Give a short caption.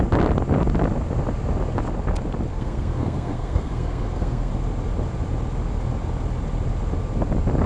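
2003 Dave Lennox Signature Collection 2.5-ton air-conditioner condensing unit running, heard from right over its top fan grille. Air blown up by the condenser fan buffets the microphone as loud wind noise over the unit's steady low hum.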